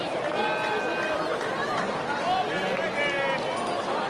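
Baseball spectators in the stands: many voices talking and calling out at once, with a few drawn-out shouted calls.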